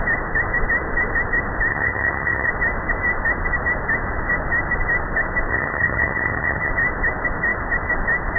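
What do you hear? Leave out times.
Steady outdoor background hiss in a wood.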